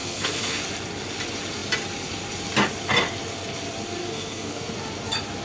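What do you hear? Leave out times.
Cubes of Chateaubriand beef sizzling steadily as they sear on a hot teppanyaki steel griddle. A few sharp clicks of metal spatulas on the steel plate come through.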